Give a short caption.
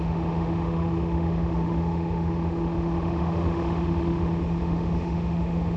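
Running sound inside a Seibu 2000 series electric train car, over the line breaker: a steady motor hum over rail and wheel noise.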